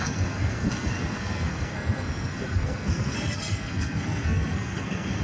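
Freight train rolling past, a steady rumble of wheels on the rails that rises and falls unevenly.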